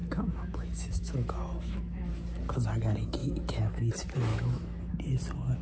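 A person talking quietly, close to a whisper, in short broken phrases, over a steady low hum.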